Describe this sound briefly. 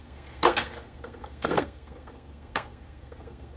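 Irregular small clicks and knocks, about a dozen, from a screwdriver and screws working against the hard plastic housing of an upturned projector as the screws of its back panel are taken out and handled.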